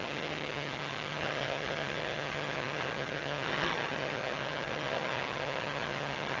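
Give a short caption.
PU shoe-sole moulding machine with its conveyor running.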